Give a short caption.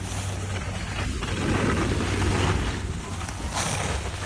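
Wind buffeting the microphone over the hiss and scrape of skis sliding on packed snow, swelling and easing with the turns.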